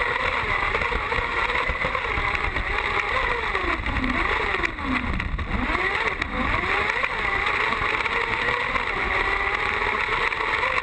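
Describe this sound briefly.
Carcross buggy's engine running hard at racing speed, heard from on board, its pitch dropping and climbing back several times as the throttle comes off and goes on again through corners, over a steady rush of wind and track noise.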